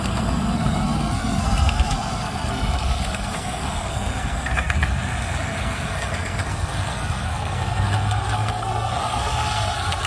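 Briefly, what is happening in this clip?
O gauge model train running along its track: a steady rumble of the locomotive and wheels on the rails.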